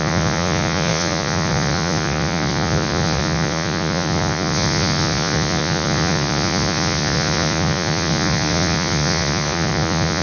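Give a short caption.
Compressed-air paint spray gun hissing steadily as colour is sprayed, with a steady low hum underneath. The hiss brightens now and then.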